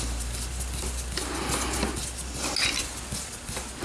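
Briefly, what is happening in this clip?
Small metal parts and a screwdriver clinking and scraping as an aluminium knurling tool is assembled by hand.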